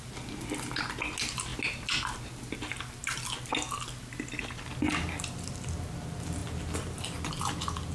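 Close-up mouth sounds of a man eating bone-in chicken wings: wet chewing, biting and smacking, with many short, irregular clicks as meat is pulled from the bone.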